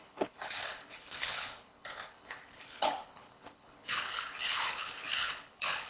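A metal spoon stirring beans in a stainless steel pot, scraping and knocking against the pot's sides in irregular strokes, with a longer run of scraping from about four to five and a half seconds in.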